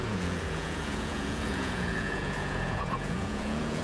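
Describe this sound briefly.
Car engine revving, its pitch rising and falling several times.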